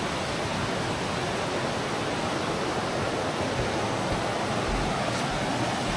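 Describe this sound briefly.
Mountain stream rushing and cascading over rocks at the top of a waterfall: a steady, loud rush of white water.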